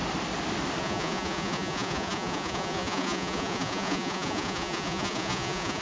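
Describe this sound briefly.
Steady rush of churning whitewater from a standing wave on a fast-flowing stream, the artificial surf wave, running without a break.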